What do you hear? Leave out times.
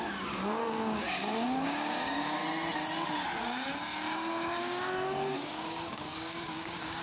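Drift car's engine revving hard.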